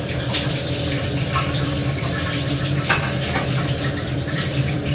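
Steady hiss with a low hum underneath, and a few faint scratches and crinkles as a utensil pokes through crisp fried vermicelli nests in a plastic-wrap-lined tin.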